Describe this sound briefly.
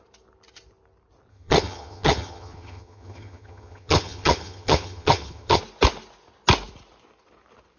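Pistol shots fired in pairs and quick strings of three to five during a timed IDPA stage, about sixteen sharp cracks in all, with short silent gaps where the shooter moves to the next position.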